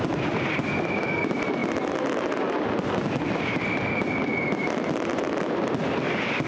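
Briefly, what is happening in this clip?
Aerial fireworks display in full barrage: a continuous, dense run of bangs and crackles from shells bursting overhead.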